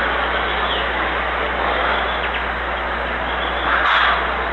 Recorded close to the drawing room.
Atlantico, Colombia